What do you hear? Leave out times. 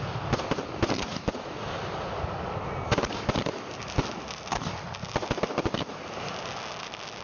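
Fireworks going off in quick succession: sharp bangs, pops and crackles from aerial shells and cakes, with launch thumps between the bursts.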